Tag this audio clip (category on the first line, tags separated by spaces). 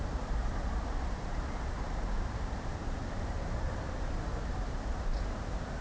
Soundscapes > Nature
Dendrophone nature alice-holt-forest natural-soundscape artistic-intervention data-to-sound modified-soundscape raspberry-pi field-recording soundscape weather-data sound-installation phenological-recording